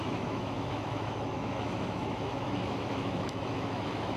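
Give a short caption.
Sightseeing boat under way: its engine running steadily, with water rushing past the hull in a constant noise.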